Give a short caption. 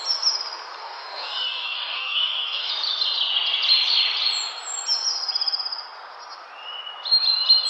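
Songbirds singing.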